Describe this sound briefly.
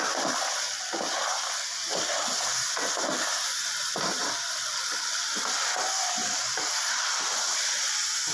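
Potato and cauliflower pieces frying in a metal pan with a steady sizzle, while a wooden spoon stirs them, scraping and knocking against the pan.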